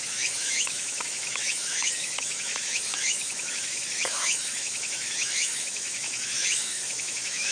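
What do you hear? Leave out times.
Dense chorus of insects singing outdoors in summer: a steady, high, shrill buzz made of fast pulses.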